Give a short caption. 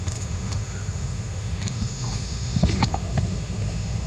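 Outdoor ambience.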